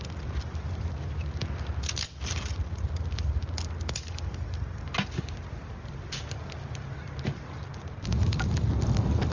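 Open fire of dry leaves and twigs crackling, with irregular sharp snaps and cracks of dry twigs as branches are piled onto it; the loudest cracks come a little over one and a half seconds in. Near the end the crackling becomes fuller and steadier.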